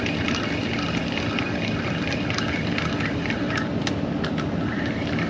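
Small waves lapping and splashing against a rocky shore: a steady wash with many small splashes.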